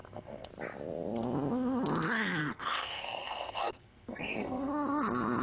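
A dog grumbling and growling in two long, wavering vocal stretches, the first starting about half a second in and the second near the end: a reluctant, talking-back grumble at being ordered to bed.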